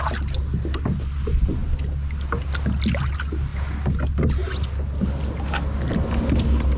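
Seawater lapping and splashing against the hull of a kayak, with scattered small knocks and clicks, over a steady low rumble.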